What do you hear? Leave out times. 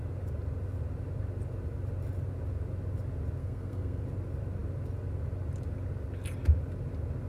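Car engine idling, a steady low hum heard from inside the cabin.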